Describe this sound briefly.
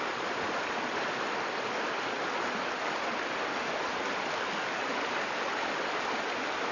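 Shallow, fast creek water rushing over rocks and riffles: a steady, even rush with no breaks.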